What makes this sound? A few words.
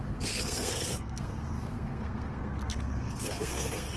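noodle slurping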